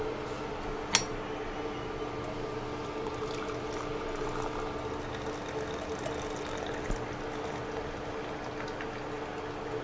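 Hot tea trickling in a thin stream through a steel tea strainer into ceramic mugs, faint over a steady low hum, with one sharp click about a second in.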